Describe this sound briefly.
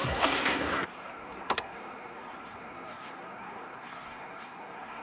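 Kitchen knife peeling a sweet potato: quiet, irregular scraping strokes as the blade shaves strips of skin off the tuber.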